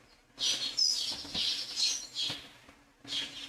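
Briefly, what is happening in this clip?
Birds outside calling excitedly, a busy run of short high chirps one after another with brief gaps.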